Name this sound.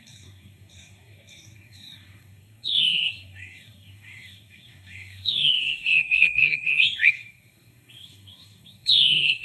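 magpie-robin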